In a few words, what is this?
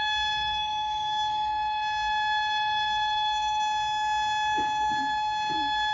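siren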